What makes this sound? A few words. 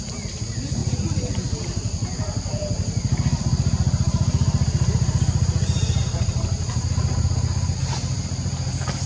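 insects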